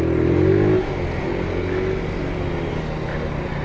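GY6 single-cylinder four-stroke scooter engine running under throttle: its note rises a little, then settles lower and steadier after about a second as the throttle eases, with wind noise on the microphone.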